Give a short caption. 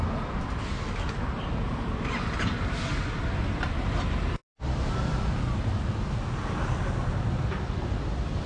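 Busy street ambience: a steady traffic rumble with scattered sharp clicks and knocks.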